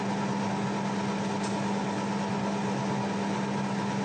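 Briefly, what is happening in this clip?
Steady mechanical hum with a low tone and a higher whine held over it, and a few faint clicks.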